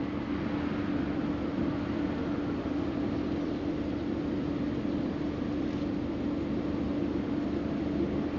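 A steady mechanical hum: one constant low tone under an even hiss, with no change in pitch or level.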